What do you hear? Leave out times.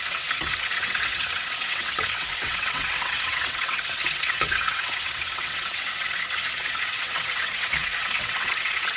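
Battered salt cod (baccalà) deep-frying in a steel pot of hot oil: a steady, dense sizzle and crackle throughout, with a few soft thumps.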